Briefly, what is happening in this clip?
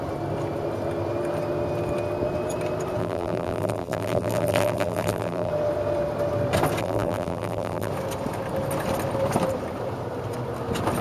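1993 Club Car DS golf cart driving along a paved path: a steady running hum whose tones drift gently up and down with speed, with the cart's body and frame rattling and giving a few sharp knocks over bumps.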